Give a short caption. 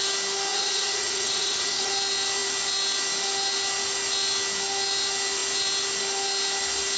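CNC router spindle at 24,000 RPM driving a Datron single-flute carbide end mill through aluminum, pocketing at a steady feed: a steady high-pitched whine with a stack of overtones.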